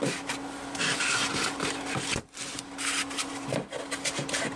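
Cardboard packaging rustling and scraping as it is handled and slid off the iPad mini's retail box, with several sharp knocks of cardboard against a wooden desk.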